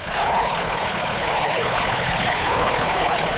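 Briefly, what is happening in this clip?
John Deere 2038R compact tractor working its front loader, the engine running under load with a whining tone that rises and falls in pitch.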